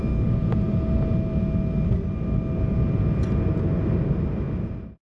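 An engine running close by: a loud low rumble with a steady high whine over it, cut off abruptly near the end.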